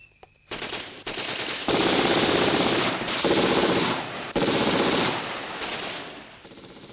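Automatic gunfire from several weapons firing at once, starting about half a second in. It comes as a string of long bursts with short breaks, loudest in the middle, and falls off to lighter firing near the end.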